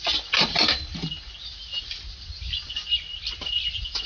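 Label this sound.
handling noise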